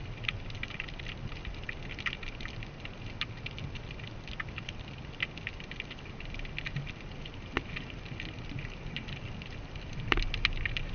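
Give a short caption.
Underwater ambience heard through a camera's waterproof housing.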